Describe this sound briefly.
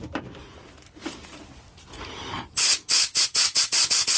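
Compressed-air blow gun blasting the trigger switch of a DeWalt DCF899 impact wrench clean.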